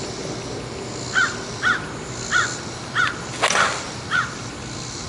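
An 8-iron strikes a golf ball off the grass with one sharp crack about three and a half seconds in. Around it a bird gives about five short calls, and a fainter click comes near the end.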